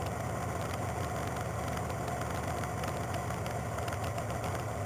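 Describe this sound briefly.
Sprint car's V8 engine heard close up from the car, running steadily at low speed.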